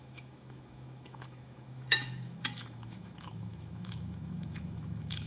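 Close-miked chewing and small wet mouth clicks of someone eating cake, over a steady low hum. About two seconds in there is one sharp, ringing clink of a metal fork against a ceramic plate.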